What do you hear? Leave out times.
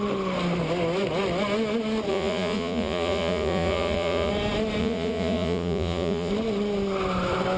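Two-stroke shifter kart engine at racing speed.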